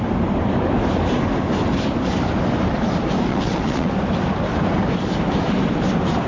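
Steady loud rush of a mountain stream cascading down a narrow rock chute close to the microphone, with brief splashes.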